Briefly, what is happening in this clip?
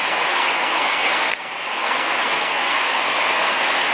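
Torrential rain pouring down in a steady, dense hiss.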